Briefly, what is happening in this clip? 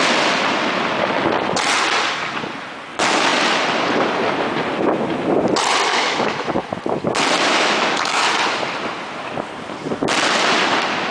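Aerial fireworks bursting overhead in quick succession.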